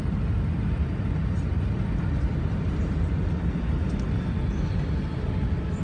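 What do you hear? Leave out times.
Cabin noise of an Airbus A319 landing: a loud, steady low rumble as the airliner touches down and rolls out along the runway with its wing spoilers raised.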